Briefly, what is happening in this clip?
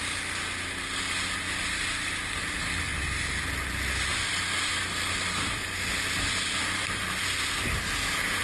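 A Stabicraft aluminium boat running under outboard power through rough surf: a steady engine drone under rushing water, spray and wind buffeting the microphone.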